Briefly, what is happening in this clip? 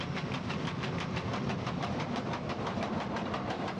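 The French 140 C 38, a 2-8-0 steam locomotive, approaches and passes at speed.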